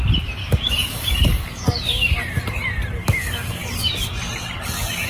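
Songbirds chirping, with a few quick descending whistled calls, over a low wind rumble on the microphone. A few soft thuds of a soccer ball being touched and kicked on grass.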